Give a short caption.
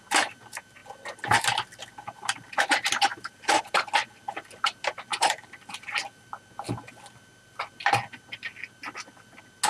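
Irregular small clicks, taps and rustles of hands working on a Zebra GK420d label printer's bare plastic chassis and wiring, fitting a new flat ribbon cable. A few sharper plastic clicks stand out among them.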